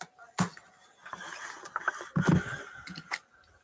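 Trading cards and their packaging being handled on a table: soft plastic and paper rustling with a few light taps, and a louder knock about two and a half seconds in.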